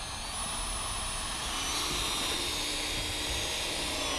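Drill/driver running steadily under load, a high-pitched motor whine, as it drives a screw into the garage-door post.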